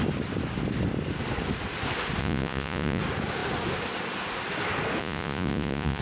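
Small waves washing and lapping at the shoreline, with wind buffeting the microphone in uneven gusts.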